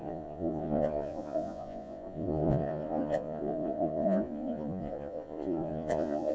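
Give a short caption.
Scuba diver breathing through a regulator underwater.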